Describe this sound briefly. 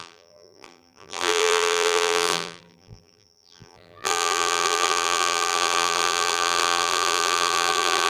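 Bosch GSB 180 LI 18V cordless impact drill drilling into masonry.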